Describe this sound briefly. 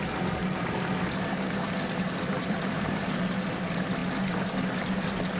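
Battered whole chickens deep-frying in a commercial fryer: the hot oil bubbles and sizzles in a loud, steady hiss. A steady low hum runs underneath.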